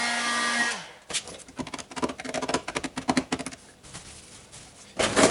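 Handheld electric heat gun running with a steady motor hum, aimed at door-jamb stickers to soften their adhesive. It is switched off about a second in and winds down. Faint clicks and scrapes of handling follow, and a louder rustle comes near the end.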